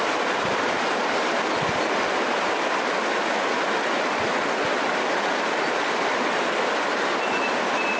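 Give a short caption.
Shallow river flowing steadily over a stony bed and around a line of stepping stones.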